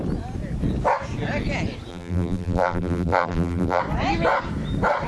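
Dog barking repeatedly, a string of short barks starting a little under a second in, over a steady low background noise.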